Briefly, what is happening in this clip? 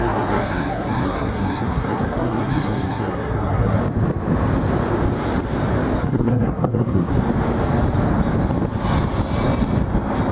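Irish Rail class 071 diesel-electric locomotive running past under power.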